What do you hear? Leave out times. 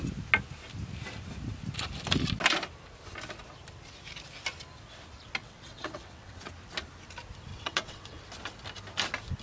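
Split bamboo slats clattering and scraping against each other and a wooden pole frame as they are laid across it by hand. The sounds come in scattered bursts.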